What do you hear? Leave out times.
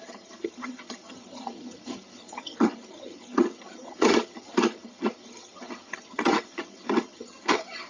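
Close-up crunching and chewing as a person bites into and eats lumps of grey clay: irregular sharp crunches.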